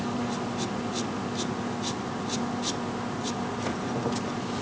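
Wooden pencil scratching over paper in quick short strokes, about two or three a second, going over drawn lines to darken them.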